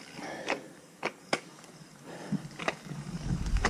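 Orbea Rallon mountain bike setting off down a dirt trail: a few separate sharp clicks and knocks from the bike, then a low rumble of tyres and wind that builds near the end as it picks up speed.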